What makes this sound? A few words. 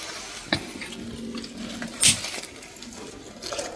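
click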